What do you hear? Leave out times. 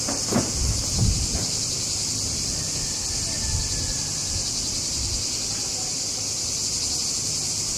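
A steady high drone of cicadas singing in chorus, over a faint low hum.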